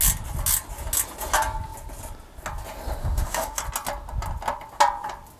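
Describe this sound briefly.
A 7/16 ratchet wrench clicking in quick repeated strokes as it tightens the nuts on the bolts joining a satellite dish's reflector plate to its polar plate.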